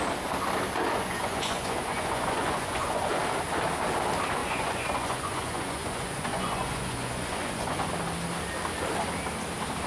埔里鎮桃米里, Nantou County - Rainy Day
Rainy Day, Insect sounds, Frog calls
Zoom H2n MS+XY